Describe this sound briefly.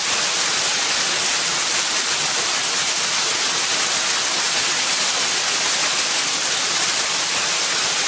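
A small, gentle waterfall: water falling and splashing in a steady, unchanging rush with an even hiss.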